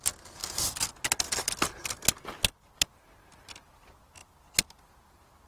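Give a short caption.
Sections of an alloy tent pole clacking and clicking together as the pole is unfolded and fitted.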